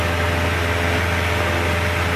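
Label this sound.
aircraft engine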